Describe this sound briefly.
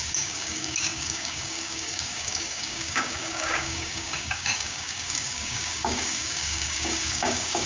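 Sliced onions sizzling in hot oil in a nonstick frying pan, stirred with a wooden spatula.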